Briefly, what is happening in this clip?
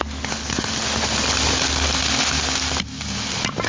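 Hatchet splitting kindling: a series of sharp, irregular knocks as the blade bites into the wood, over the steady crackle and rush of a wood fire burning in a small stove.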